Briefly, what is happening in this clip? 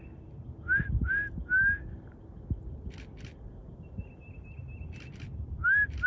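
Two sets of three short rising whistles.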